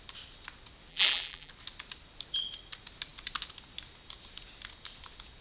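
Computer keyboard typing: a run of quick, light keystrokes, with a brief rush of noise about a second in.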